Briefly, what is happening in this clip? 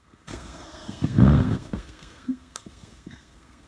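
Rustling and handling noise as a phone is carried and moved about.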